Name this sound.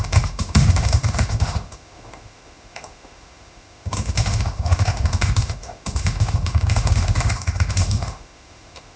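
computer keyboard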